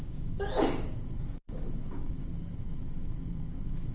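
A single sneeze, short and sharp, about a second in, over a steady low room hum. The audio cuts out for an instant shortly after, and faint light ticks of a stylus on a tablet screen come and go.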